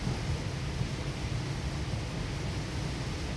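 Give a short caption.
Goninan K-set double-deck electric train running at speed, heard inside the upper-deck saloon: a steady low rumble of wheels and running gear with a fainter hiss over it.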